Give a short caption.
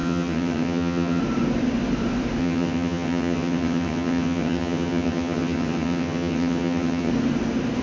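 Siemens SD-160 light rail car running through a tunnel, heard from inside the front cab: a steady rumble of wheels on rails with a low hum.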